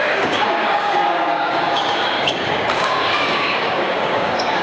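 Gym din during a basketball game: many voices from the crowd and the bench, with a basketball bouncing on the hardwood floor and sneakers squeaking, all echoing in the large hall.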